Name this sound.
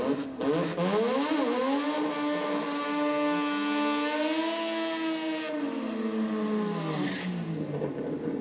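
race car engine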